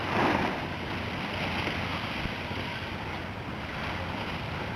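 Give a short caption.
Steady hiss of skis sliding and scraping over packed snow on a downhill run.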